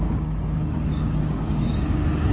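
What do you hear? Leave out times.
Single-deck diesel bus driving past close by.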